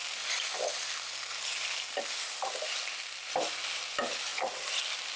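Shredded chicken with onions and chilies sizzling in oil in a nonstick pot while a wooden spatula stirs and turns it, with a few short knocks of the spatula against the pot.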